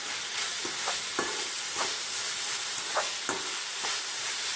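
Chopped onions and green chillies sizzling as they sauté in oil in a metal wok, stirred with a metal spatula that scrapes and taps against the pan about six times.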